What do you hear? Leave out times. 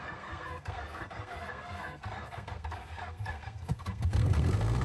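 A 1957 Plymouth Belvedere's long-dormant engine cranking on the starter.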